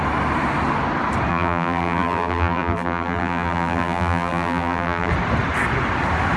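Convoy vehicles (a car, then an ambulance) driving past on a town street, engines and tyres on asphalt; the engine noise grows louder near the end as motorcycles come up.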